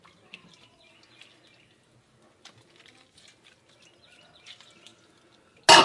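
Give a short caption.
Hot mozzarella curd lifted from its pot of hot water on a slotted spoon, with faint drips and small clicks.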